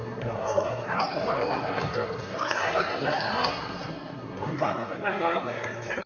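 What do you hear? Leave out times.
A basketball game in a gymnasium: a ball dribbling and bouncing on the hardwood court among players' shouts and calls.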